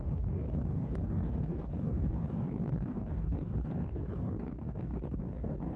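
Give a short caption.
Jet airliner's engines at takeoff power during the takeoff roll, heard from inside the cabin as a loud, steady rush with a deep rumble.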